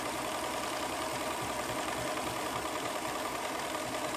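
Sewing machine running at a steady speed, stitching wavy lines in free-motion quilting.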